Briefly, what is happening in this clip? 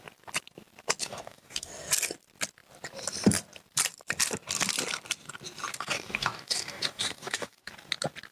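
Close-miked crunching and chewing of crisp fried snacks such as papad and pakoras, two eaters biting and munching. Irregular crisp crunches follow one another throughout with no pause.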